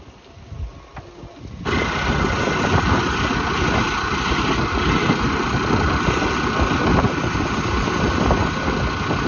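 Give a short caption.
Riding along a road in a motor vehicle.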